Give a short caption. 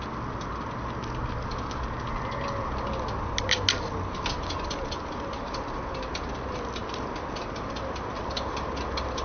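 Bicycle riding along a road: a steady rush of tyre and wind noise.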